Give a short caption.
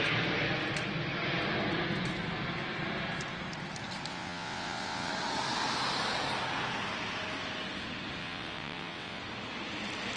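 Boeing 777-300ER's twin GE90 turbofan engines at takeoff climb thrust as the jet passes low overhead.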